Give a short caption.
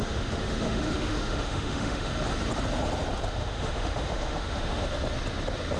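Triumph Scrambler 1200 XE's parallel-twin engine running steadily on the move, mixed with heavy wind rushing over the microphone.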